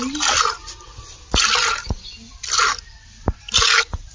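Cow being milked by hand: jets of milk squirting into a plastic bucket in short hissing spurts roughly a second apart, with a few faint clicks between them.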